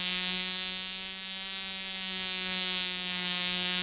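Model aeroplane engine buzzing steadily as the remote-controlled toy plane flies, swelling slightly in loudness twice.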